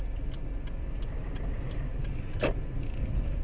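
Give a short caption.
Low steady rumble of a car's engine and road noise heard inside the cabin.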